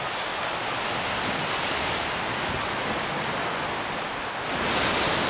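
Sea ambience: a steady rush of waves and wind, growing a little louder about four and a half seconds in.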